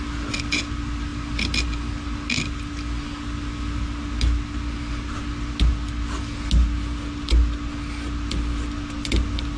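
Fillet knife cutting through a catfish behind the head, giving irregular crisp clicks and crunches as the blade works through bone. Under them runs a steady hum and a low rumble.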